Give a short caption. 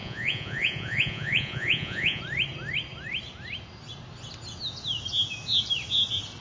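Songbirds singing.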